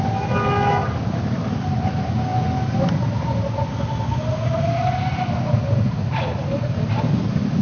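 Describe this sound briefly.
Congested road traffic: a steady low rumble of car, truck, bus and motorcycle engines moving slowly.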